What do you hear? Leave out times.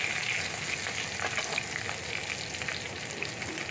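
Panch phoron and a bay leaf sizzling in hot oil in a wok: a steady frying hiss with scattered sharp crackles.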